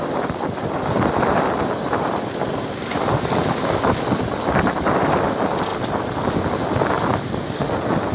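Wind buffeting the microphone of a camera moving down a rural lane: a loud, uneven rumble.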